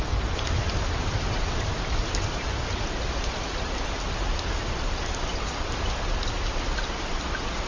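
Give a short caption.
Steady rain: an even hiss with scattered drop ticks.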